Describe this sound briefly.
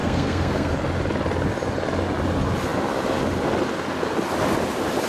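Steady drone of a harbor tour boat's engine under way, with a rush of wind and water over it.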